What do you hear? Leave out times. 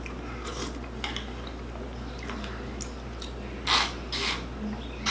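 A plastic spoon clicking and scraping against a plastic cereal bowl as cereal is eaten, with crunchy chewing.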